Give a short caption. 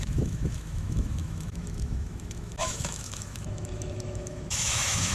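Wind buffeting the microphone, with a plastic spatula knocking and scraping in a stainless steel skillet as an egg sandwich is turned and lifted out onto a plate.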